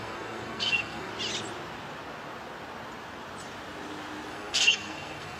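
Steady outdoor city background noise with three short high-pitched chirps: about half a second in, again half a second later, and a louder one near the end.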